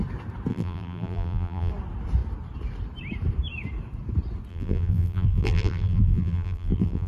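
Hoofbeats of a chestnut horse cantering on sand arena footing: a continuous run of dull, low thuds.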